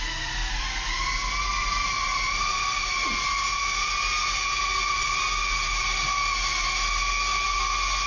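King Kong ET100 brushless micro quadcopter in flight, its motors and enclosed props giving a steady high whine that slowly grows louder as it flies closer.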